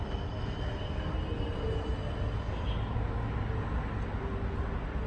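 City street noise: a steady low rumble of passing traffic, with a faint thin high tone in the first half.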